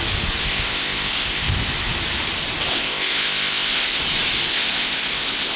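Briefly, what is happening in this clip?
Car-wash offboard high-velocity dryers blowing: a steady rush of air with water being blasted off the car.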